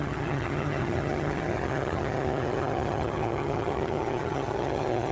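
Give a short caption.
Volvo FH16 dump truck's diesel engine pulling under load as the truck approaches, with the heavy rumble of the truck and its tyres on the dirt road.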